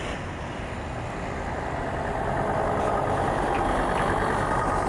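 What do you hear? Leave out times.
City buses driving past.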